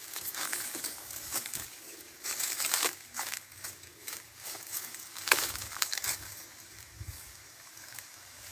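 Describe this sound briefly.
Dry grass and cane leaves rustling and crackling as someone pushes through a thicket, in irregular bursts of sharp crackles with quieter stretches between.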